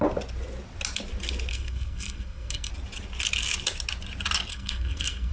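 Thin translucent paper being folded and pressed by hand, crackling and crinkling in a run of short crisp ticks. A single knock just after the start is the loudest sound.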